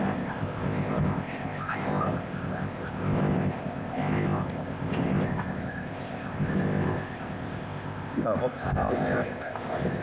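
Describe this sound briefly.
Stadium crowd noise: a large crowd murmuring and shouting.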